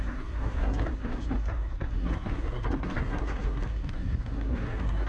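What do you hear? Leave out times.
Mountain bike ridden along a dirt and rock trail: wind buffeting the action camera's microphone, tyres rolling and the bike rattling and knocking over bumps.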